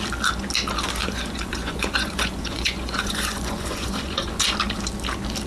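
Biting and chewing of crispy battered fried chicken and seasoned potato wedges, sharp crunchy crackles scattered irregularly, the loudest about half a second in and again about three-quarters through.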